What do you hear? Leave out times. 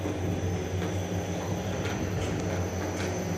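Machine-room-less ALSA passenger elevator car travelling upward at full speed, heard from inside the cab: a steady low hum and rumble of the ride with a few light clicks.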